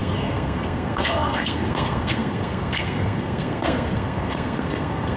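Tennis balls struck by rackets and bouncing on a hard court during a rally: a string of sharp pops, the loudest about a second and a half, two and three and a half seconds in, over steady outdoor background noise.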